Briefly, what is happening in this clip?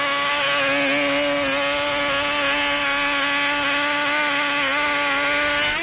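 Cox Tee Dee .051 two-stroke glow engine on a tuned pipe, running flat out with a loud, steady high-pitched whine heard close up from on board the model plane.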